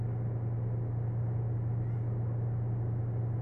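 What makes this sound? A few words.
boat engine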